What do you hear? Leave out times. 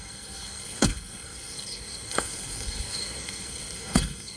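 Long-handled hoe chopping into dry ground.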